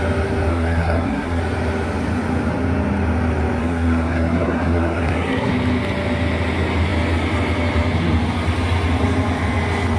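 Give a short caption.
Doosan crawler excavator's diesel engine running steadily under load as it digs, with a higher whine that comes and goes several times.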